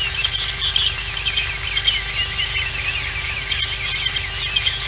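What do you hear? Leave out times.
Many birds chirping and calling over one another in a busy morning chorus, short rapid notes and warbling phrases overlapping without pause. A steady low electrical hum and rumble from the outdoor webcam's microphone sits underneath.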